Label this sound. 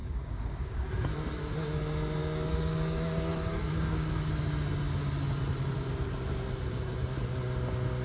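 motorcycle engine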